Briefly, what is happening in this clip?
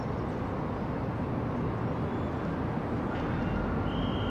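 Steady outdoor background noise with no clear single source.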